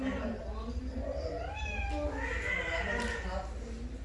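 Persian cat yowling in drawn-out meows, the calling of a female cat in heat. Shorter calls come first and run into one long wavering call in the second half.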